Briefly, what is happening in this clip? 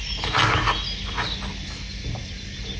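A metal spoon scraping and tapping creamy filling out of a dish and onto dough in a plastic empanadilla press.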